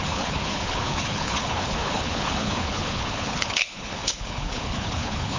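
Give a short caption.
Crinkling black bubble wrap and packing tape being pulled from a handheld tape dispenser onto a parcel, a steady crackle.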